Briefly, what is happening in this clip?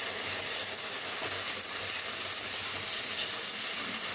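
Whole jujubes sizzling as they fry in hot oil in a kadai: a steady frying hiss.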